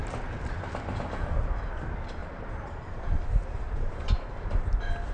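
Strong wind buffeting the microphone: a loud, continuous low rumble, with a couple of light knocks near the end.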